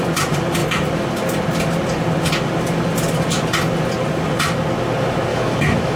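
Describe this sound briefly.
Microwave oven running with a steady hum while salmon roe (ikura) inside bursts in sharp, irregular pops, about fifteen of them over the first two-thirds.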